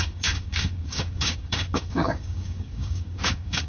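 A deck of cards being shuffled by hand: a quick, uneven run of soft card flicks and slaps, several a second, with a pause near the middle.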